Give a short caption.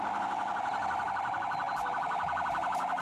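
Fire-engine siren sound: a wind-up rising in pitch, a few slow wails.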